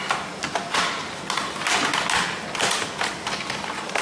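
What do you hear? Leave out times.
Irregular clicks and taps of a screwdriver and small screws being worked out of the plastic underside of an HP Pavilion dv6000 laptop, with a few louder, briefly ringing clatters.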